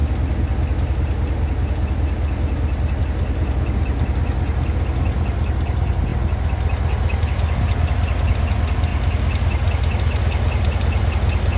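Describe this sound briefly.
2015 GMC L86 6.2 L V8 idling with a rapid, regular high-pitched squeak over its steady rumble.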